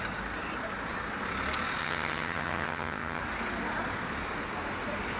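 Steady street noise with a vehicle running, and faint voices in the background.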